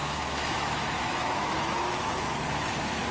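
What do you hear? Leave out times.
Two diesel dump trucks accelerating hard from a standing start in a drag race. Their engines run at full throttle, the pitch climbing, dropping back and climbing again several times as they pull away.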